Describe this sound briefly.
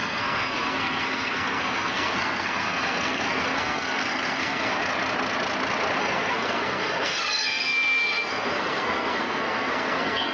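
Diesel road-switcher locomotives hauling a freight train past, their engines and wheels making steady noise throughout.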